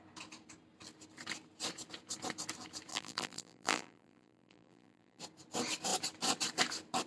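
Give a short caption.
A knife cutting through raw (unripe) jackfruit: runs of quick rasping strokes with short pauses between them.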